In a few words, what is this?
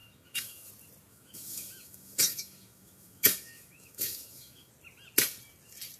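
machete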